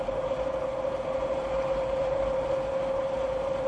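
Car driving along a country road, heard from inside the cabin: steady engine and tyre noise with a constant droning hum.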